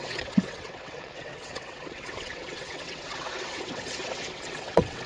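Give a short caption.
Water running steadily from a pipe, with a few sharp knocks of peeled cassava pieces and the knife.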